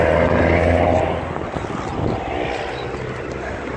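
A steady engine drone that fades away after about a second and a half. Then low outdoor background with a single faint click.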